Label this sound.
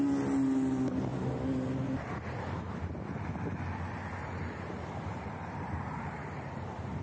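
engine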